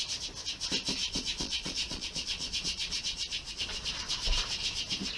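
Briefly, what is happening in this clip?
A scrubbing pad rubbed briskly back and forth over the body of an antique wooden plough plane, giving a rapid scratchy hiss.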